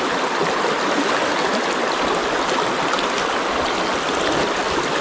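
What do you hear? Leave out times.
River water rushing steadily, an even hiss of flowing current with no change through the stretch.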